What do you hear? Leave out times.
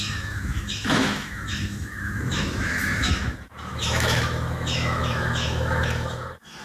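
Crows cawing.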